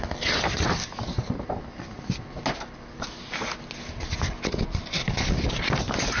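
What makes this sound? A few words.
paper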